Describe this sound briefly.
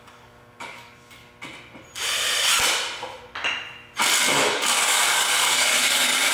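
Cordless impact driver driving a wood screw into a 2x4: a few short trigger pulls.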